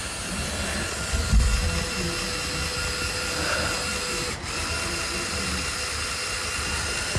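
Lego Technic 42100 Liebherr R 9800's electric motor and gearing whirring steadily as the excavator's bucket tilts, with a small knock about one and a half seconds in and a brief break near the middle.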